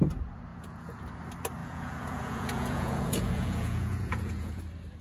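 A motor vehicle running, its engine hum and road noise swelling to a peak about halfway through and then fading. A brief rising squeak comes near the start.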